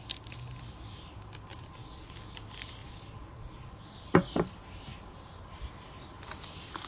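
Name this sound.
blade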